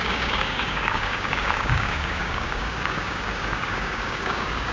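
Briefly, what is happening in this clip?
City street traffic heard through a binaural microphone.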